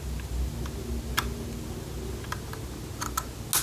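Sparse, faint clicks of a Canon PowerShot G7 X Mark II compact camera being handled, its buttons and controls pressed, with one sharper click near the end.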